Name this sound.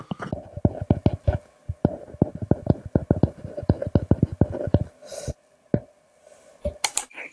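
stylus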